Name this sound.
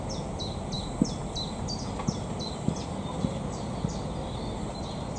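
bird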